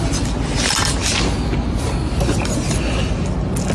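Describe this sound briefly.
Close-up eating and serving sounds.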